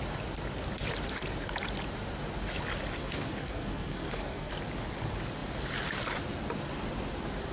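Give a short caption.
Water splashing in several sharp splashes as a hooked trout thrashes at the surface and is scooped into a landing net, over a steady rush of wind on the microphone.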